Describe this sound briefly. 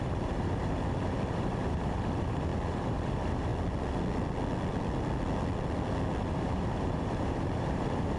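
Single-engine light propeller airplane in flight, its engine and propeller running at a steady, unchanging drone heard from a camera mounted on the wing.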